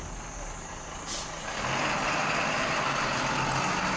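A truck running, with a short high hiss about a second in and a louder rushing noise from about two seconds in.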